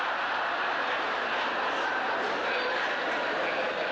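Large audience laughing and applauding together, a dense, steady wash of clapping and laughter.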